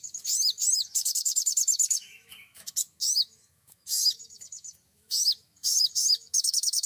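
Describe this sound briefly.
Male olive-backed sunbird (sogok ontong) singing.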